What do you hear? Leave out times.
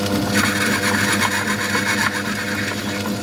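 Myford lathe running.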